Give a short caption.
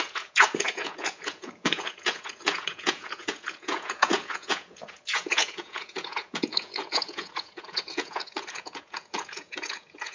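Close-miked mukbang eating sounds from a spicy noodle meal: wet chewing, slurping and smacking with irregular clicks of utensils and dishes.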